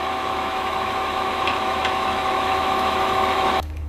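Tandy Craftool Stitchmaster industrial sewing machine running fast to wind a bobbin: a steady whir at an even pitch. It cuts off suddenly near the end as the bobbin fills, leaving a low hum.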